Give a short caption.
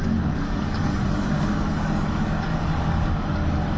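Diesel engine of a Caterpillar 615C elevating scraper running steadily while the machine works, heard from inside its cab, with two sharp clicks.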